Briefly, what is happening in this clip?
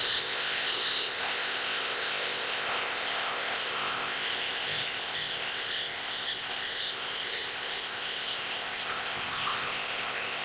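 Angle grinder with an abrasive disc running and grinding down a weld bead on aluminium. The motor's steady whine sags and wavers a little at times as the disc is pressed onto the metal.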